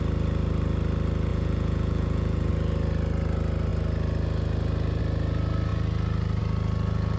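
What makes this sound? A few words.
diesel generator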